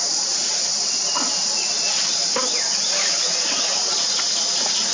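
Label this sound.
insects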